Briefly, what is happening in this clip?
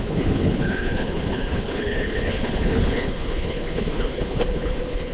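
Go-kart motor speeding up as the kart pulls away.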